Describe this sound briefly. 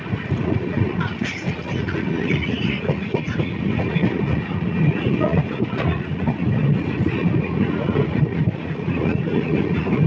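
Steady rumble of a moving passenger train heard from inside a carriage, wheels running on the rails, with a few scattered clacks.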